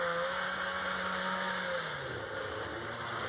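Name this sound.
snowmobile engine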